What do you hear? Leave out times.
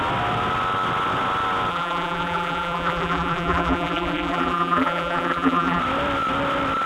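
Dwarf race car's motorcycle engine heard from inside the car at racing speed.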